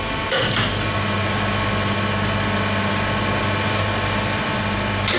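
X-ray fluoroscopy unit humming steadily while it is switched on to screen a barium swallow. A short hissing click comes as it starts and another as it cuts off.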